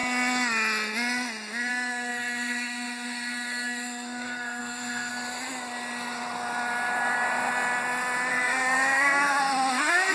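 Traxxas T-Maxx 2.5 nitro RC truck's small two-stroke glow engine running steadily, with two short dips in pitch in the first two seconds as the throttle is eased. It grows louder and slightly higher in pitch near the end as the truck comes back close.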